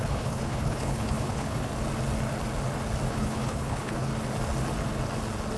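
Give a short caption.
Steady low mechanical hum with a hiss, as of a running machine.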